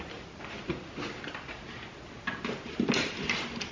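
Camera accessories being handled and rummaged in a padded camera bag: a few irregular small clicks and knocks of hard gear, the loudest about three seconds in.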